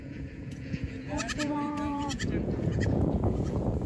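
A young goat kid bleats once, a single call of about a second starting one and a half seconds in, followed by a louder rustling noise.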